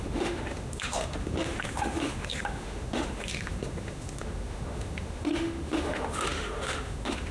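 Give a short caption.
Close-miked eating of instant noodles: wet chewing and noodle slurping with many irregular mouth clicks and smacks.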